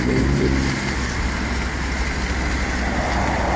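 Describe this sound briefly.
A vacuum excavator truck's engine runs steadily, driving the hydraulics that tip its hopper.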